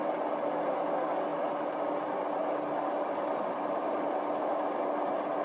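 Paper-feeding and pressing section of a flat bottom case packer line running, a steady machine hum with a constant low drone.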